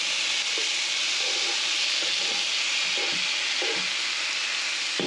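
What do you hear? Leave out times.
Octopus pieces sizzling as they sear in oil in a hot cast-iron skillet, a steady hiss. Short clinks and knocks come through as the pieces are laid in and turned with a fork.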